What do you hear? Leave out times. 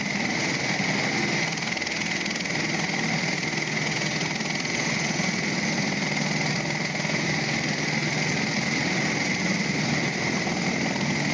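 MV-22 Osprey tiltrotor's twin turboshaft engines and proprotors running steadily, a loud unchanging engine noise with a constant high whine.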